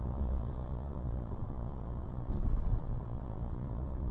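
Steady low rumble of a moving car heard from inside, as picked up by a dashcam: engine and road noise, getting a little louder a little past halfway.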